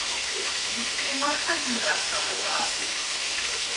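Floured chicken breasts shallow-frying in vegetable oil in a cast iron skillet: a steady sizzle.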